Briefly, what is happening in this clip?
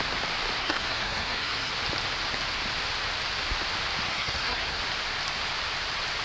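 Heavy rain pouring down on grass and leafy plants, a steady hiss of falling water.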